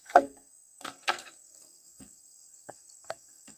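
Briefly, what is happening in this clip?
Irregular sharp knocks, some single and some in quick runs of two or three, over a steady high-pitched chorus of insects.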